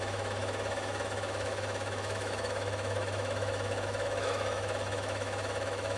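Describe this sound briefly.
Film projector running steadily, the even mechanical clatter of its shutter and film transport.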